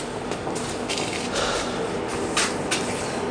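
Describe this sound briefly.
Footsteps coming down concrete stairs.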